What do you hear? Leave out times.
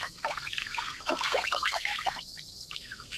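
Small waves lapping, trickling and gurgling against a plastic kayak hull, in irregular little splashes.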